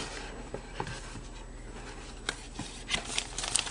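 Hands handling a cardboard board book, pages and flaps turned with a few light clicks and rubbing. Paper rustling picks up near the end as the wrapping in the box is handled.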